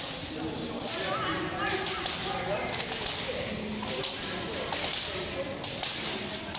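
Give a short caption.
Long jump rope smacking the wooden gym floor on each turn, a sharp slap repeated in a steady rhythm, with faint voices under it.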